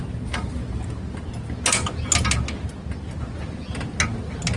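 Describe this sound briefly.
Metal parts and tools clicking and clinking against an engine's open cylinder head as the camshaft is handled and set into place, in a few scattered clusters.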